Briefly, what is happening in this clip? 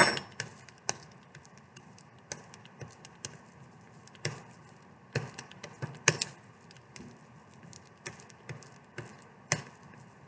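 A metal spoon burnishing the back of a sheet of paper on an inked printing plate to hand-transfer a leaf print.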